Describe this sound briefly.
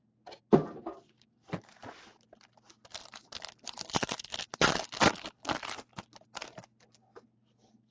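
Plastic wrapping on a hockey-card box and its foil card packs being torn and crinkled in irregular bursts.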